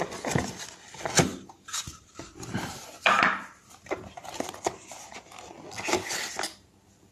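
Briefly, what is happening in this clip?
Cardboard packaging of a Google Home Mini box being handled: flaps and inner pieces pushed open and a paper insert pulled out.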